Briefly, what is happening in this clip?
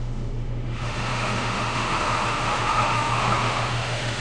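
Belanger Saber SL1 touchless car wash heard from inside the car: a steady low machinery hum.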